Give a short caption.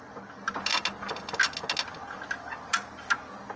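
Sharp metallic clicks and clinks, irregular and in small clusters, from a come-along and chain hooked to a driveshaft yoke, which are pulling under tension to free a seized universal-joint cap.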